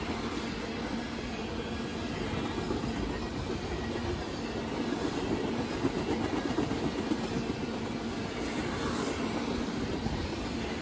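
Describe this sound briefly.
Freight train of tank cars and refrigerated boxcars rolling past close by: steel wheels on rail making a steady rolling rattle, with a continual clicking of wheels over rail joints.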